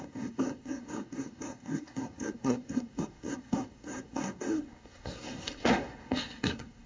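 Razor saw cutting through the cardboard casing of a spent 24 mm rocket motor with quick, even back-and-forth strokes, about three or four a second, for around five seconds. About five and a half seconds in comes a sharp knock, the loudest sound, followed by two lighter taps.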